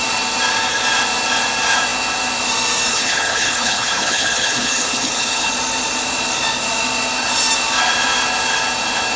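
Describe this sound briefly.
Laguna 14|12 bandsaw running with a steady whine while its blade makes a series of short cuts into a half-inch cherry board, cutting dovetail tails. Each cut adds a hissing rasp over the motor and blade whine.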